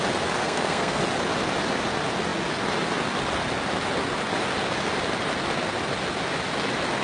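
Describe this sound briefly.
Heavy downpour: dense, steady rain pouring down without a break.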